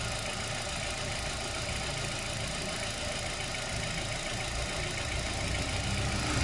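Hyundai car engine idling steadily, warm and running with its front oxygen sensor switching between rich and lean. It gets a little louder near the end.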